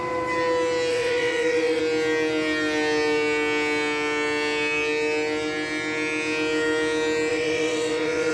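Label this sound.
thickness planer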